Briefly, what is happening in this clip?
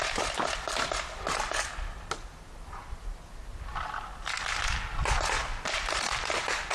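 Paintball markers firing in rapid strings of sharp pops.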